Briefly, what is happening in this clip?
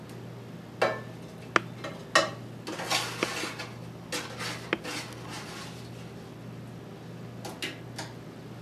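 Metal kitchen tongs clinking and scraping against a metal baking sheet and a ceramic baking dish as broiled asparagus is moved across: a loose series of light clicks and scrapes.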